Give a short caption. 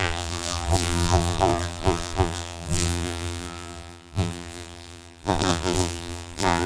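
Metal cooking utensils clinking and scraping against a pan and dishes in irregular knocks, with two brief breaks.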